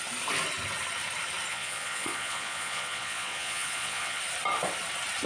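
Potatoes and chopped spring onion stalks sizzling softly in oil in a steel kadai, with a few sharp clinks against the pan, loudest near the end.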